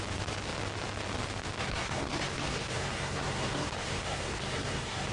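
Steady hiss with scattered crackling clicks and a faint low hum: the surface noise of an old film soundtrack.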